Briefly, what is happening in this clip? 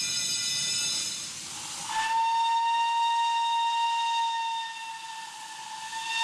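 L&YR 'Pug' 0-4-0 saddle tank steam locomotive sounding its whistle.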